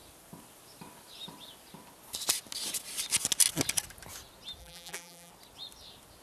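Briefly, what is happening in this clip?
A cat pawing at toys floating in a plastic tub of water: scattered light splashes and knocks of the toys against the tub.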